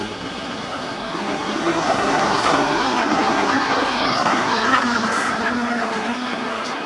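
Steady city traffic noise, a wash of engine and tyre sound with a few faint hums, swelling to its loudest midway and then easing.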